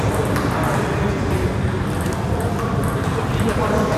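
Table tennis balls clicking off bats and tables, irregular sharp ticks from several tables at once, over a steady murmur of voices in the hall.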